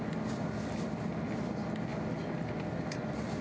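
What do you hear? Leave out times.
Cabin noise inside an Airbus A330-243 climbing after takeoff: its Rolls-Royce Trent 700 turbofan engines and the rushing airflow make a steady drone with a low hum throughout.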